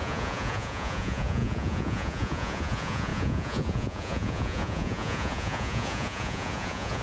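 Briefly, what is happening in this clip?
Strong wind buffeting the microphone, a loud, steady rumble over waves washing and breaking against the rocks.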